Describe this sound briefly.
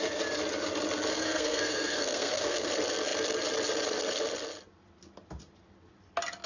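Blendtec blender running at high speed, grinding pumpkin seeds and oil into a thick seed butter.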